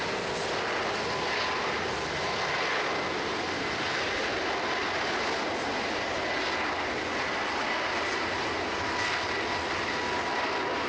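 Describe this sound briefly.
Boeing 777-300 airliner's twin jet engines at taxi power.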